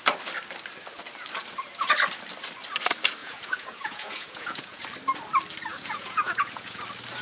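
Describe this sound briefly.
A flock of domestic chickens clucking and calling as they crowd out of a coop door, with scattered sharp knocks and scuffs among the calls.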